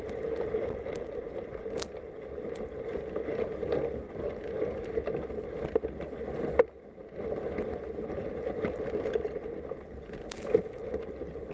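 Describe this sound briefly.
Radon ZR Race 6.0 mountain bike riding through snow, heard from a camera mounted on the bike: a steady rolling rush of the knobbly front tyre in snow and the bike rattling, with a few sharp knocks.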